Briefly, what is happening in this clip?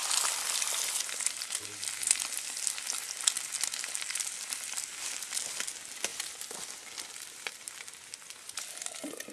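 Eggs, potatoes and pork frying in a pan over a wood fire, a steady hiss with small crackling pops.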